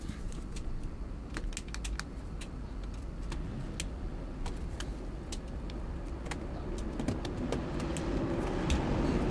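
Clicks and light rattles of a plastic PC front panel and its power button being pressed and handled, scattered irregularly, over a low steady rumble that grows slightly louder near the end.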